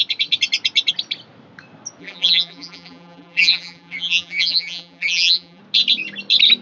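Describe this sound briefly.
Lovebirds chattering in a busy run of short, high-pitched chirps and squeaks.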